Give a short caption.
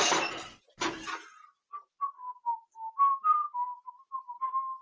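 A man whistling a wandering tune as a string of short notes.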